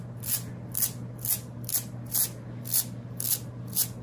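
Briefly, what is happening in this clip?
Fingertip flicking the stiff bristles of a splatter brush, each flick a short crisp snap that spatters ink onto paper.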